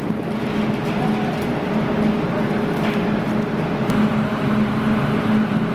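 Steady droning hum of shipboard machinery: one constant low tone over a rough mechanical rumble.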